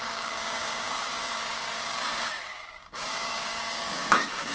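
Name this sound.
electric knife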